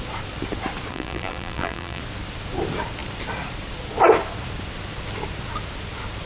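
A pit bull barks once, short and loud, about three and a half seconds in, as it goes after a traffic cone held above it. The rest is faint scuffs over a steady background hum.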